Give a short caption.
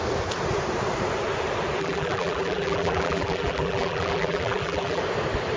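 Steady noise of surf breaking on a sandy beach, mixed with wind buffeting the microphone.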